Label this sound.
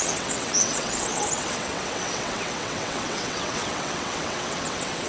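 birds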